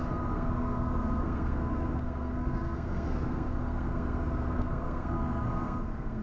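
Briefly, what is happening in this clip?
JCB Fastrac 4220 tractor's six-cylinder diesel engine running steadily while the tractor pushes a front snow plough.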